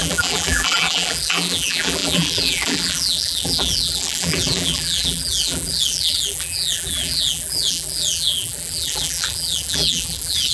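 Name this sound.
cordless drill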